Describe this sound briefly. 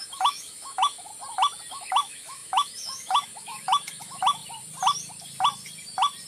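White-breasted waterhen calling.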